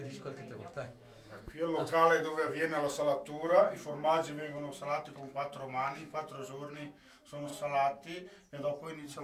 Valdidentro SO, Italia - shepherd says